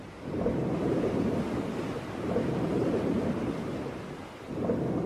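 Rushing, rumbling surge of ocean waves that swells up about half a second in, holds, dies down briefly near the end and then swells again.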